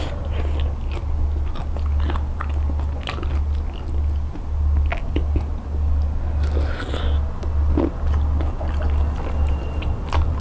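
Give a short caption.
Close-miked chewing with frequent crisp crunches: a person eating raw shrimp salad with fresh crunchy vegetables and cabbage.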